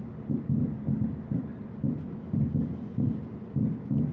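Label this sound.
fireworks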